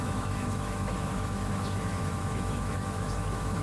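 A low, steady hum made of several constant tones, with faint speech barely audible underneath.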